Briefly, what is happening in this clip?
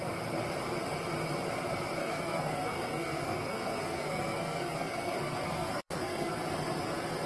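Butane torch burning steadily into a small homemade perlite-lined furnace, a loud, even rush of flame as it melts scrap aluminium.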